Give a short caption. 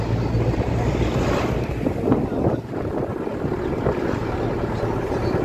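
Steady rumble and road noise of a moving vehicle.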